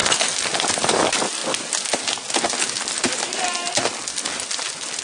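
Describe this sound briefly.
Ice climbing tools and crampon points striking and scraping steep waterfall ice.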